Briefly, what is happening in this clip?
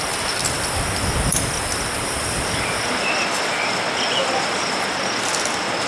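Outdoor ambience of insects, crickets by the sound, keeping up a steady high buzz.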